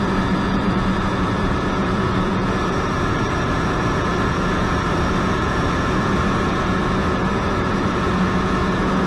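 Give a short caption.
Electric ducted fan of a Freewing 90mm T-45 Goshawk model jet, driven by its outrunner motor, running steadily at flight power and heard from inside the fuselage.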